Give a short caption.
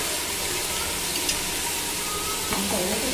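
Chicken pieces frying in hot oil in a metal pot, a steady sizzle.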